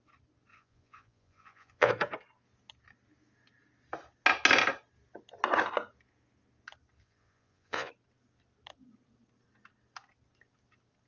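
Screwdriver working on a small toy train engine being taken apart: a run of light, even clicks, then several louder clattering knocks and scrapes of small hard parts being handled, loudest around four to five and a half seconds in, with scattered small clicks after.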